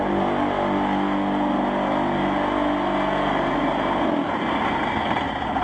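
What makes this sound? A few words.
block machine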